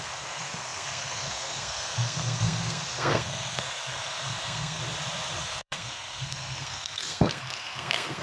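Paper rustling as the pages of a large picture-book encyclopedia are handled and turned, with a few sharper rustles in the second half, over a steady hiss. The sound cuts out for an instant a little after five and a half seconds in.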